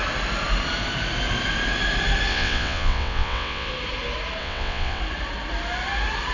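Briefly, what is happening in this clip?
Go-kart running at speed, heard from onboard: a whine from its drive that rises and falls in pitch as it speeds up and slows through the corners, over a steady low rumble.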